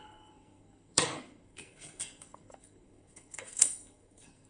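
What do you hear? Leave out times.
Scattered knocks and clinks as shallots and garlic cloves are handled and dropped into a stainless steel chopper bowl. About a dozen irregular knocks over a faint steady hum; the grinder's motor is not running.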